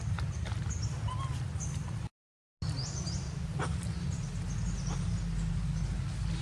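Young macaques giving short, high squeaks and chirps, with one brief rising-and-falling call, over a steady low rumble. The sound cuts out completely for about half a second a third of the way in.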